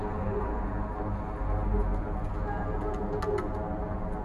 Tallinn, Baltijaam R-Kiosk handrail - Tallinn, Baltijaam R-Kiosk handrail (recorded w/ kessu karu)
hidden sounds, resonance inside a hand railing outside a newspaper shop at Tallinns main train station